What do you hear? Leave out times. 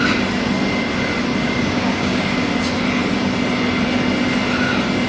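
Birds calling, short calls repeated at irregular intervals throughout, over a faint steady low hum.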